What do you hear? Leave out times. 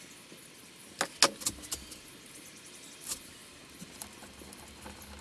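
Scattered sharp clicks and taps from small hardware being handled, with a screwdriver working at a plastic wall switch plate.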